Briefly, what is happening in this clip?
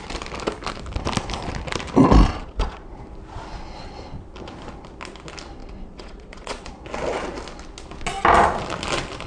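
Plastic bag of shredded mozzarella cheese crinkling as it is handled and torn open.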